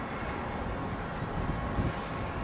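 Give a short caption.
Steady outdoor city background noise: distant traffic.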